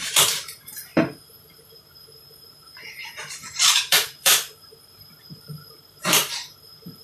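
Kitchen utensils and dishes knocking and clattering, about half a dozen sharp irregular knocks and short scrapes over several seconds.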